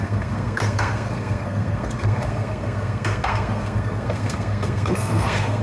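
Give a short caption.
Metal spoon stirring thick egusi soup in a stainless steel pot, scraping and knocking against the pot at irregular intervals over a steady low hum.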